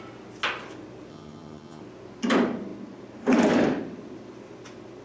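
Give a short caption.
Four separate clunks and bumps.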